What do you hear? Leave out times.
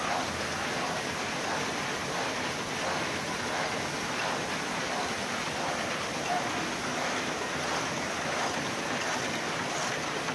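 Bobst SP 102 E die-cutting press running.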